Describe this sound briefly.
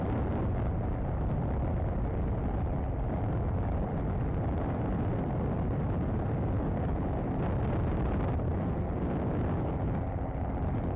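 Quik GT450 flexwing microlight's Rotax 912 engine and propeller running at take-off power through the ground roll and climb-out, with heavy wind rush over the microphone. The sound is loud and steady.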